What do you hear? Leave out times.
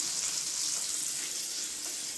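Bombay duck (bombil) fillets shallow-frying in oil in a flat pan: a steady sizzle.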